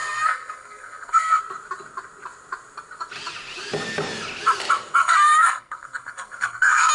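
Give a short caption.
Chickens clucking and squawking in short separate calls.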